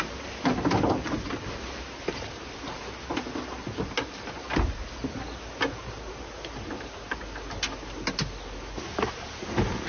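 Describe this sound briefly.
Camping gear being handled at an open car tailgate: scattered clicks, knocks and short rustles.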